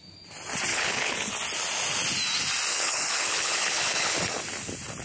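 Ground bloom flower firework going off on the ground, spraying sparks with a loud, steady hiss. The hiss starts about half a second in and tapers off near the end.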